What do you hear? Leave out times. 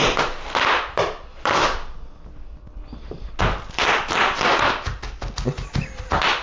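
Bubble wrap crinkling and popping under a toddler's bare feet as he stomps and jumps on it.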